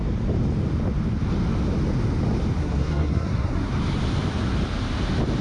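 Heavy wind buffeting the microphone in a steady low rumble, over rough surf breaking and washing up the beach.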